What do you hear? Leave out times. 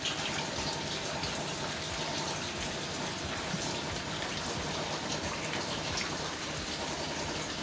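Steady rain falling on leaves and nearby roofs, with many close drops heard as small, sharp ticks over an even hiss.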